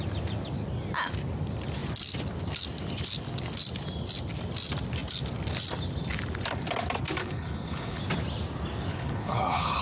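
Hand tools clinking and ratcheting on metal in a car's engine bay: a string of sharp, irregular clicks and clanks. A steadier noise comes in near the end.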